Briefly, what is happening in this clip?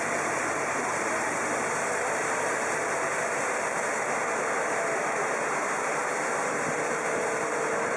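Steady rush of street traffic with the engines of fire engines and an ambulance running, no sirens, slowly growing quieter.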